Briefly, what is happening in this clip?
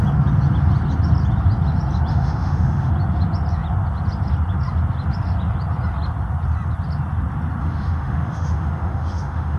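Steady wind rumbling on the microphone, with many short, faint, high chirps scattered through it.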